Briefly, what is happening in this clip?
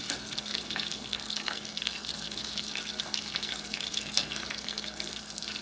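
Samosas deep-frying in a saucepan of hot oil: steady sizzling and crackling.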